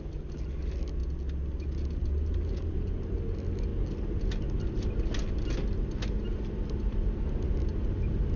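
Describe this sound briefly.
Off-road vehicle driving over a rough dirt track.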